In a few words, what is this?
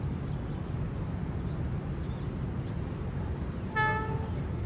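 train horn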